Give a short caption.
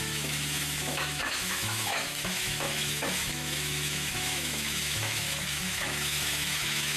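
Ginger, garlic and green chilli paste sizzling in hot oil with ajwain and cumin in a ceramic-coated frying pan, while a wooden spatula stirs it, scraping and tapping against the pan at irregular moments.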